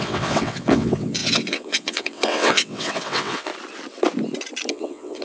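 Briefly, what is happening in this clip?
Irregular sharp clicks and knocks with rustling: a die-cast toy tractor model and its packaging being handled during unboxing.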